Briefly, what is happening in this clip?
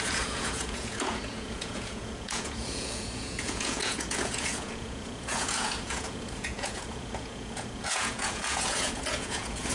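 Cardboard packaging and plastic prop parts being handled.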